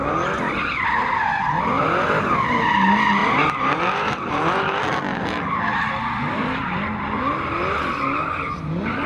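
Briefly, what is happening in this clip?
A car being drifted: engine revving up and down.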